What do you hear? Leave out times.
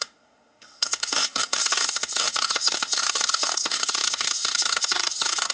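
MIG (wire-feed) welder arc crackling as a bead is run on steel tubing.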